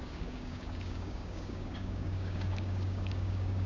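Low steady hum of a ship, growing louder through the second half over a low rumble.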